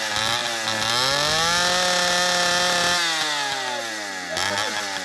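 Small engine of a motorized bicycle revved hard through its open exhaust pipe, loud: the pitch climbs, holds at high revs for about two seconds, then drops off sharply and falls away, with short blips of throttle near the end.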